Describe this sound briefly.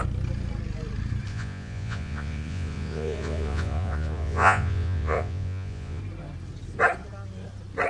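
Cheetah cubs hissing and snarling at a black-backed jackal that is trying to get at their gazelle kill.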